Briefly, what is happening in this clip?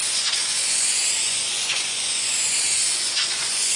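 Aerosol spray can of clear satin lacquer spraying a top coat: a faint, steady hiss that wavers slightly, with a few faint ticks.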